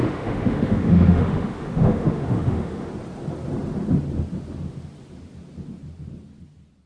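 A thunderclap: a sudden crack that rolls on as a low rumble with a few swells, fading away over about seven seconds.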